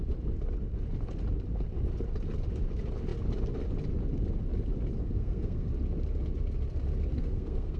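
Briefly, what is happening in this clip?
Adventure motorcycle engine running steadily: a loud, even low rumble that does not break off.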